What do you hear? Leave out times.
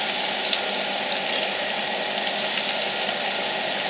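Battered crappie fillets frying in hot butter-flavored Crisco shortening in a skillet.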